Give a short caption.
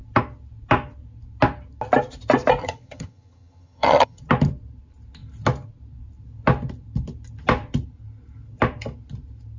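Kitchen knife slicing sausages on a wooden cutting board.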